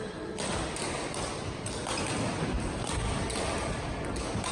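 Badminton rackets striking a shuttlecock back and forth in a rally: a string of sharp pings and knocks, roughly one every second.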